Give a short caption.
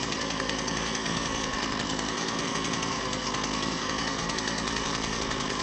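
Husqvarna 122HD60 hedge trimmer's small two-stroke engine running steadily while a screwdriver turns an adjustment screw at its carburetor.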